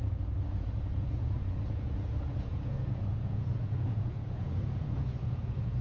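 Street ambience: a steady low rumble with a faint hiss above it.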